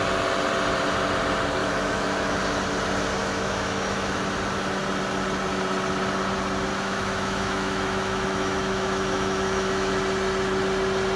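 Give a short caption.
Demag mobile crane's engine and hydraulics running steadily under load as it holds and swings a heavy lift.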